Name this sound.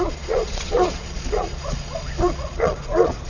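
dog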